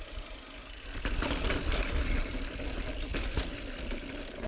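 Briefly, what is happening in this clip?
2018 Norco Range full-suspension mountain bike riding down a rocky dirt trail: tyres rolling over dirt and rock, with frequent sharp knocks and rattles from the bike hitting rocks.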